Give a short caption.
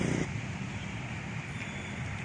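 Road traffic on a flooded street: motor scooters pass with their engines running.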